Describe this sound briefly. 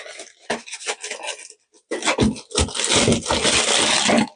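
Thin packaging wrap being rustled, crinkled and torn off plastic parts in irregular bursts with short pauses, with a few sharp knocks of the hard plastic pieces.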